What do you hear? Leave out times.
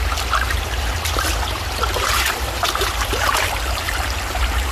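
A small spring-fed creek trickling over rocks, with a few faint ticks scattered through it.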